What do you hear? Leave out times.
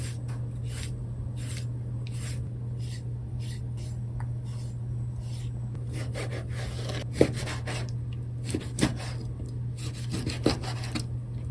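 Kitchen knife cutting raw squid on a plastic cutting board: light scraping strokes.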